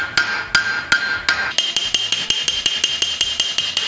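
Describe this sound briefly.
Small hammer striking a steel rivet end over its washer in quick, even blows, peening the rivet over on a wooden buggy-wheel felloe, each blow ringing metallically.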